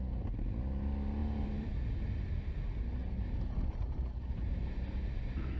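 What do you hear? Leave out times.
Police motorcycle's engine accelerating hard.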